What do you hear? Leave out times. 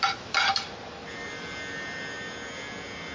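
A metal spoon clinking against a metal sauté pan while stirring and serving.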